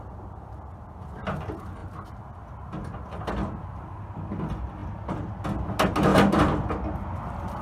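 Door glass and its channel being worked into the tracks inside a 1971 Ford F250 door: scattered scrapes and knocks of glass against metal, with a louder cluster of rattling and scraping about five and a half to six and a half seconds in, as the glass is lined up with the back track and its roller goes into the bottom track.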